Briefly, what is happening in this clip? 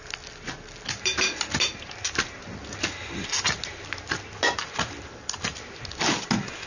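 Hands kneading a large mass of soft dough in an aluminium basin and mixing a fried filling in a glass bowl: many short clicks and taps against the metal and glass.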